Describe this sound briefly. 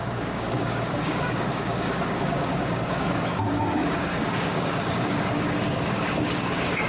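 Old road roller's diesel engine running steadily as the roller drives along.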